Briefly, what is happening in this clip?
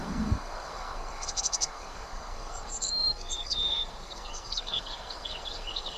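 Wild songbirds chirping and singing, with short notes and quick trills scattered throughout.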